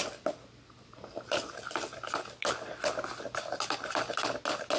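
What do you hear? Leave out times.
A utensil clicking and tapping against a container as shampoo-and-salt slime is stirred.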